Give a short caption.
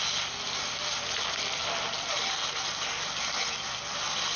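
Steady hiss and splash of water jets spraying onto a 120 mm computer fan during an IP55 water-jet test.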